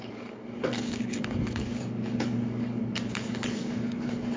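Small plastic parts bag crinkling and crackling as it is handled, irregular crackles starting about half a second in with three sharper ones close together later, over a steady low hum.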